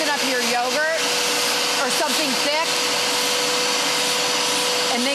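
Hoover Power Scrub Elite carpet cleaner's motor running steadily with a constant whine, drawing water up through its hand tool as the tool is worked over a wet car mat.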